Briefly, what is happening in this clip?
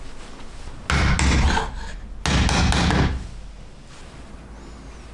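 Workshop tool noises on wood.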